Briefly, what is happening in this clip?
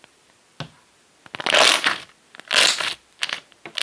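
Hand squeezing and pressing a soft, glossy slime, making a string of short sticky squishes.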